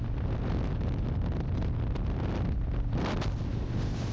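Harley-Davidson motorcycle under way at road speed: the engine runs with a steady low rumble under heavy wind rush on the microphone, with a brief gust about three seconds in.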